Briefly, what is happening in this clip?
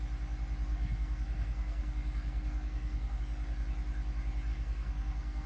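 A steady low electrical hum in the recording, with a fast, even flutter and a faint hiss behind it. It is typical of mains hum picked up by the microphone chain.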